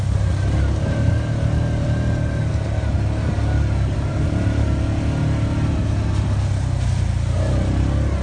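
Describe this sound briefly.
Side-by-side utility vehicle's engine running under way on a rough dirt trail, heard from inside the cab.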